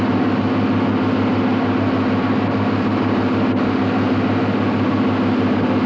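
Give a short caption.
A boat's engine droning steadily, heard on board, with an unchanging low hum over a hiss of water and wind.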